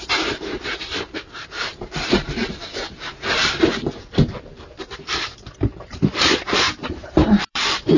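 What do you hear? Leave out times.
A boxed gift being unpacked by hand: repeated irregular rustling, tearing and scraping of cardboard and packing.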